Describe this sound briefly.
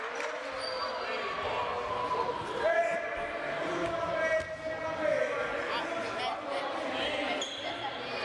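A basketball game in a gym: a ball dribbling on the hardwood floor, sneakers squeaking, and indistinct shouts from players and onlookers, all echoing in the large hall.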